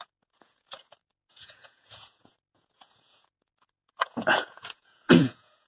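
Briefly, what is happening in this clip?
Scattered small clicks and scrapes as a new engine coolant temperature sensor is fitted by hand into its housing on a Ford Fiesta engine.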